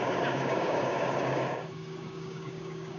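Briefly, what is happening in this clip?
Gas torch flame hissing steadily as it melts lead on the connector straps inside a lead-acid battery cell.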